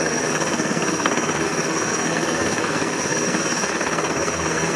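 Lockheed Super Constellation's four Wright R-3350 radial piston engines running, loud and steady with a fast, even beat; the sound dies away at the end.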